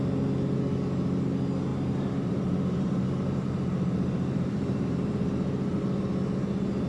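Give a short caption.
Vessel's diesel engine running steadily, a deep even drone with no change in pitch.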